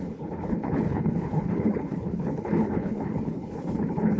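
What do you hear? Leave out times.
A fireworks display heard from a distance: many shells bursting in quick succession, merging into a continuous low rumble with faint crackles on top.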